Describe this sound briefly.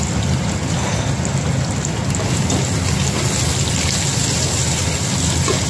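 Sliced red onion sizzling as it fries in hot oil in a steel pot, a steady crackling hiss.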